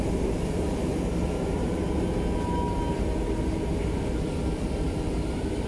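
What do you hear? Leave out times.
Steady running rumble of an elevated commuter train, heard from inside the carriage.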